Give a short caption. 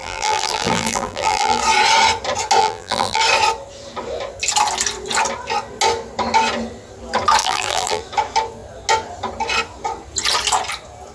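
Dissolved custard powder being poured a little at a time into hot milk in a pan, while a spoon stirs and scrapes against the pan in short, irregular strokes.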